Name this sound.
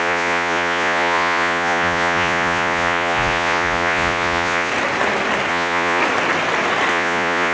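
audience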